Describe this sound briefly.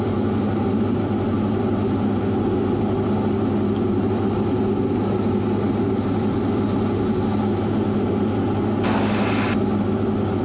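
Diamond DA40's engine and propeller droning steadily in cruise, heard inside the cabin.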